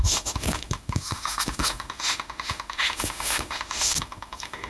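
Irregular scraping, rubbing and knocking as the coil's sliding acrylic mount is pushed by hand on a Hall-sensor pulse motor. Underneath runs a rapid, even ticking from the spinning magnet rotor and its pulsed coil, at about ten ticks a second. The ticking stands out alone once the handling stops, about four seconds in.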